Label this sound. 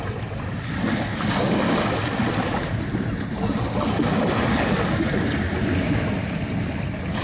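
waves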